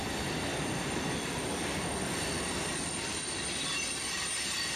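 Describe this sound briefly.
Freight train cars rolling past on a curve, the wheels squealing in several steady high-pitched tones over the rumble of the train.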